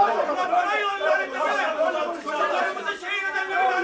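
Only speech: several people talking over one another in a heated argument, with no single voice clear.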